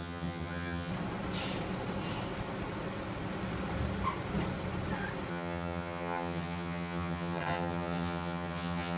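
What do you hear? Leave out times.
Diesel engine of an automated side-loading garbage truck running steadily while its hydraulic arm grips a wheeled garbage cart, lifts it and tips it into the hopper.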